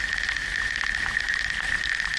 underwater activity in a pond just right after rain
Atkočiškės, Lithuania